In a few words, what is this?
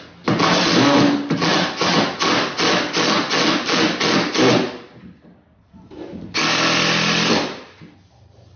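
cordless drill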